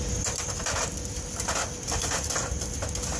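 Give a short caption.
Scattered sharp clicks and cracks, irregularly spaced, over a steady low rumble and a faint steady tone.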